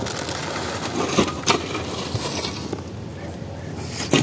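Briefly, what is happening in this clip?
Rustling and crinkling handling noises, broken by sharp clicks or knocks.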